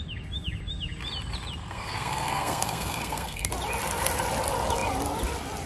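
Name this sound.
RC crawler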